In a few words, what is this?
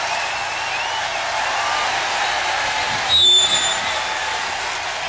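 crowd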